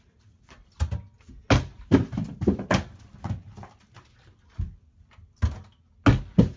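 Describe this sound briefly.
A plastic soda bottle partly filled with water being tossed for bottle flips, landing and bouncing on hard surfaces.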